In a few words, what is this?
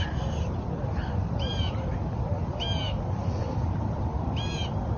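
crow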